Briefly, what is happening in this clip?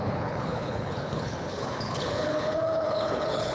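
A basketball being dribbled on a hardwood gym floor during a game, with scattered sharp bounces. Voices and players' calls echo in a large gymnasium.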